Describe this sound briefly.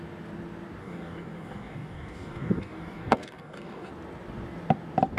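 A 2008 Sea-Doo RXP 215's supercharged four-stroke engine running steadily at idle.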